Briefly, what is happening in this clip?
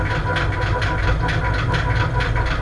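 Inside the cab of a class 130 electric locomotive hauling a heavy freight train.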